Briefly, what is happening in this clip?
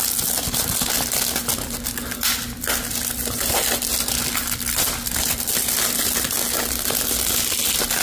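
Thin plastic shrink-wrap being peeled and torn off a Blu-ray case by hand, crinkling and crackling steadily.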